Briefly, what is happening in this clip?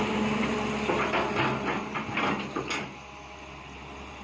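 Caterpillar 320L hydraulic excavator's diesel engine running under working load while the bucket digs and scrapes through sand and gravel, with a few bursts of metallic clatter.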